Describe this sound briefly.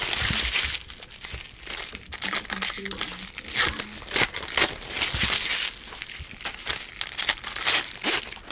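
Wrappers of Topps Stadium Club baseball card packs crinkling as they are torn open and handled, in repeated bursts with a couple of quieter stretches.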